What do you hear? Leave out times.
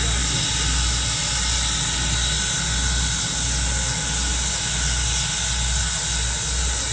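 Norfolk & Western 475, a 4-8-0 steam locomotive, standing with steam up.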